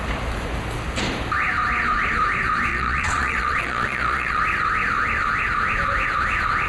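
Car alarm siren sounding a fast repeating rising whoop, about three sweeps a second, that starts about one and a half seconds in and stops shortly before the end, over a steady low background rumble.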